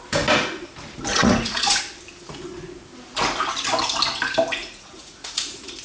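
Wet pak choy leaves snapped off the stalk by hand: several short, crisp snaps and wet rustles, with quiet gaps between them.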